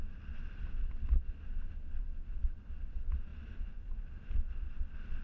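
Wind buffeting the action camera's microphone while it moves along a road: a loud, gusty low rumble, with a faint steady high whine underneath.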